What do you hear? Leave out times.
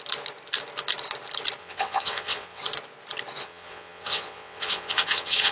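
Plastic mirror cube being turned by hand.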